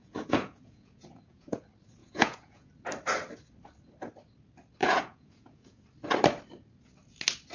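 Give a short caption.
Kitchen knife cutting through a tomato and red chillies on a cutting board.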